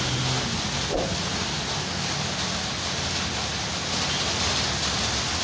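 Steady rain falling, with one short knock about a second in.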